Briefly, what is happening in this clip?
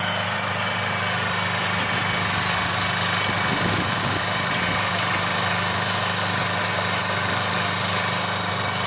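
Kubota B1-10 compact tractor engine running steadily under load as it drives its rear rotary tiller through the soil, growing slowly louder as the tractor comes nearer.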